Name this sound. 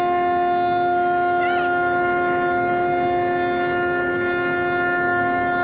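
ship horn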